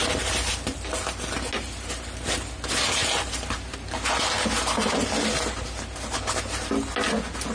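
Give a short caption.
Fabric rustling and swishing in irregular bursts as a small hand-sewn cloth bag is turned right side out and smoothed by hand, with a few light taps.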